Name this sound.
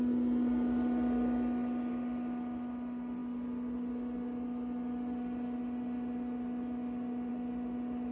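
grinder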